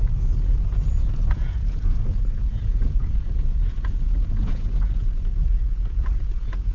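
Car driving on a bumpy dirt road, heard from inside the cabin: a steady low rumble of engine and tyres, with scattered light knocks and rattles as it goes over the rough surface.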